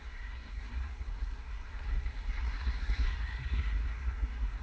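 Wind buffeting an action camera's microphone in flight under a tandem paraglider: a steady, fluttering low rumble.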